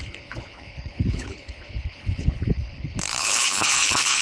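Fishing reel's drag buzzing as a hooked fish runs and pulls line off, a burst of about a second and a half near the end that stops suddenly. Before it, low knocks and thumps.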